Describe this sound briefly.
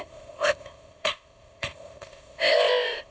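A young woman's short breathy vocal sounds. First comes a brief falling 'ah' and a puff of breath.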